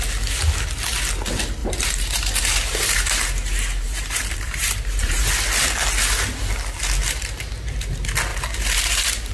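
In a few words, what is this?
crinkling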